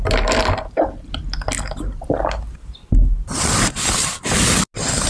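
Large kitchen knife sawing through a raisin loaf cake on a wooden cutting board: a thump on the board, then several long scraping strokes of the blade. Shorter knocks and rustles come before it.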